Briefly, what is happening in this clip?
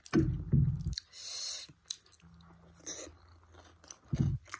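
Close-miked chewing of paratha with paneer curry: wet mouth sounds in irregular runs of quick strokes with short pauses between them.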